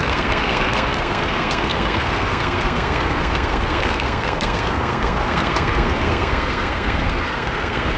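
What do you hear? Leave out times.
Steady rain falling, an even patter with scattered faint drop ticks.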